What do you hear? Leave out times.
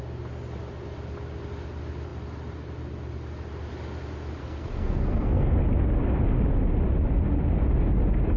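Motor yacht's engines running at cruise: a steady low drone with a few fixed tones.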